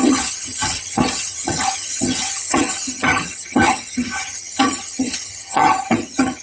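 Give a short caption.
Diced potatoes, onion and spice powders frying in oil in a nonstick pan, sizzling steadily, while a spatula stirs and scrapes them with frequent light knocks against the pan.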